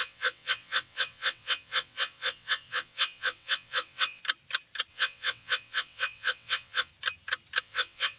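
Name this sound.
clock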